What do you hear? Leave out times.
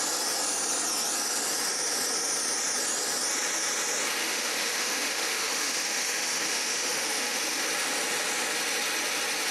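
Gas blowtorch flame burning steadily, heating the brass handle and piston bar so solder can be run into the joint.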